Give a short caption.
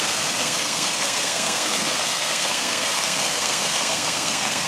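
Waterfall rushing as a steady, even hiss of falling water.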